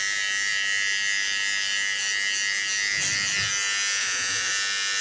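Steady high-pitched electric buzz of a small motor running without a break, with a short soft low sound about three seconds in.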